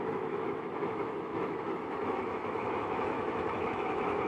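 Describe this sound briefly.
DR class 112 (V 100) diesel-hydraulic locomotive running as it moves along the track.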